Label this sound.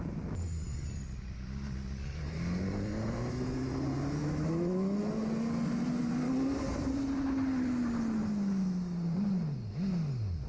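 motorcycle engine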